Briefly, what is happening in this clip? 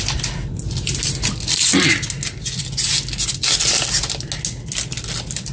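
Foil wrapper of a Magic: The Gathering booster pack being torn and crinkled: a run of irregular crackles.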